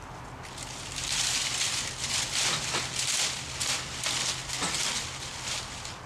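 Dry branches and dead leaves crackling and rustling as they are pressed down into a yard cart: a dense run of snaps starting about a second in and dying away near the end.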